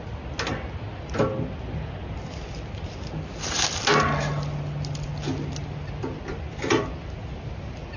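Scattered metallic clicks and clanks from the steel door and latch of an England's Black Bear Survivor camp stove being worked by hand. The loudest clank comes about four seconds in, followed by a low hum lasting about two seconds.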